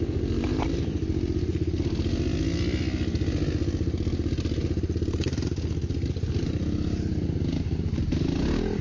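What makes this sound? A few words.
ATV engine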